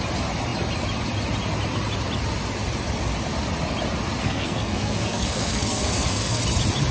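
A steady low rumble, with a few faint, short, high peeps from ducklings scattered through the middle.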